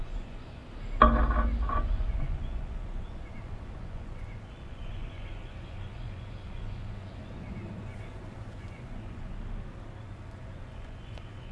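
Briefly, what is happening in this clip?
Backyard outdoor ambience at a bird feeder: a steady low hum with faint bird chirps.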